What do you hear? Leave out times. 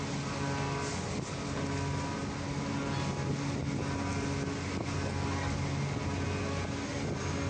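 Ferry engines droning with a steady low hum, with wind noise on the microphone.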